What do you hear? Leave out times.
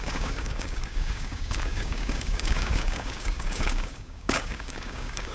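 Mountain bike riding down a muddy forest trail, heard through a head-mounted camera: heavy wind buffeting on the microphone over tyre noise on dirt and the bike rattling over roots and bumps.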